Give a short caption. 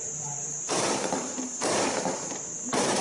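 Benwell 'Thundering Coconuts' 13-shot firework cake firing.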